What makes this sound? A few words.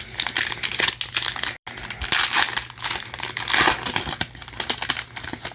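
card pack wrapper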